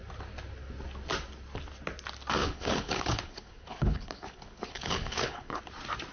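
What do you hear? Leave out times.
Cardboard shipping box being opened by hand: cardboard rustling, scraping and tearing, with many sharp clicks and knocks as the flaps are pulled open.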